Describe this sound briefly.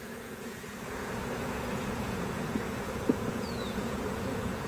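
Honeybees buzzing in a steady hum.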